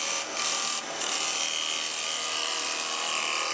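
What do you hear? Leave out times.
Automatic CNC wood lathe cutting a spinning wooden blank: a steady, loud machining noise of the cutter in the wood.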